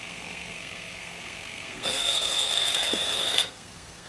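Electric retract units and gear-door servos whirring steadily for about a second and a half as the model landing gear folds up and the doors close over it, then stopping abruptly.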